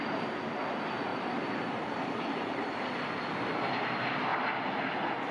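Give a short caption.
Twin turbofan engines of a 1998 Cessna 550 Citation Bravo business jet at takeoff power, through the takeoff roll, liftoff and climb-out.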